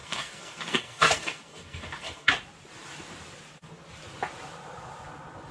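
A few short knocks and scuffs, the loudest about a second in and just before two and a half seconds in, with a lighter click later: handling sounds of an angler shifting on the ice and releasing a smallmouth bass down the fishing hole.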